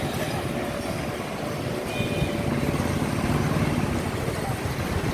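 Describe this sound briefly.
Light street traffic, mostly motorbikes and scooters, running past, with a low rumble throughout and a few short horn toots.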